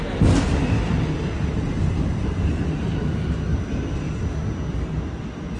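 Interior ride noise of an R46 subway car in motion: a steady rumble of wheels on rail, with one sharp bang about half a second in.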